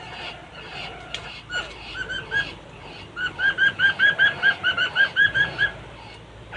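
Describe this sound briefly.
Wild songbirds calling in a bamboo thicket.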